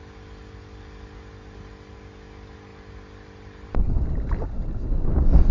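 A faint steady hum with a few held tones. About three and a half seconds in it gives way to loud wind buffeting the microphone and water splashing as a hooked fish swirls at the surface, with a sharp click near the end.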